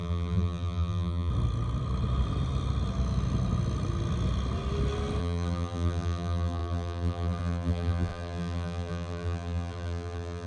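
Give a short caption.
Kubota M6040SU tractor's diesel engine running under load while its rear rotary tiller churns a wet paddy field.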